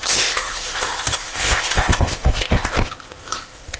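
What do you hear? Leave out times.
Close-miked mouth and eating sounds: two loud slurps of soft white jelly off a spoon in the first part.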